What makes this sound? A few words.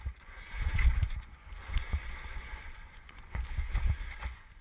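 skis on snow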